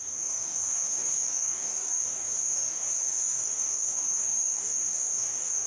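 Insect calling in one steady, high-pitched, unbroken drone.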